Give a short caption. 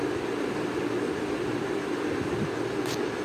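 Chopped green beans frying in hot oil in a steel pan: a steady sizzle.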